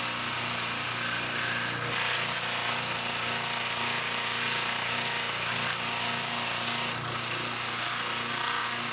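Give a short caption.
Bench-mounted flap sanding mop with sandpaper fingers, spun by an electric motor, sanding a carved wooden hat: a steady motor hum under the hiss of sandpaper on wood.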